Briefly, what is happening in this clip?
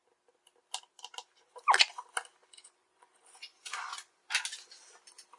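Small handling noises from soldering at a bench: scattered clicks and taps as a circuit board, its wires and a soldering iron are moved about on a cutting mat, with a few short hissy rustles.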